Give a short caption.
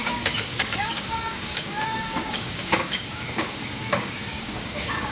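Electric bumper cars running on a ride floor: a steady hiss and whir with scattered sharp clicks and knocks, and children's voices faintly in the background.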